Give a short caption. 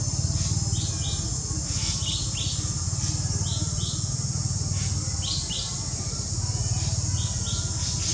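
Outdoor ambience of small birds chirping, short quick calls repeated all through, over a steady high-pitched hiss.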